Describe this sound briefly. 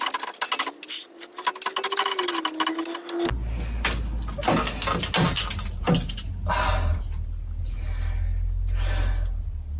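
Rapid small metallic clicks and rattles from an old steel road bike's headset and fork being worked loose by hand.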